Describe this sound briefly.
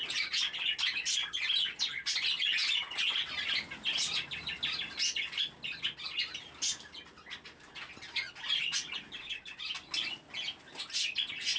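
A flock of budgerigars and other small cage birds chattering and chirping without a break, with wings flapping as birds fly about the aviary.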